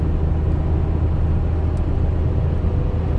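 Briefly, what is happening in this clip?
Steady road noise inside a car cabin at motorway speed: a low rumble of tyres and engine.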